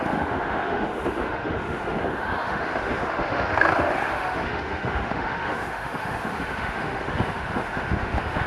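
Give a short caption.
Wind buffeting the microphone in irregular gusts.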